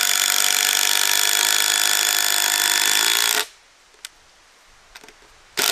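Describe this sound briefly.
A DeWalt cordless drill driving screws into a wooden plank.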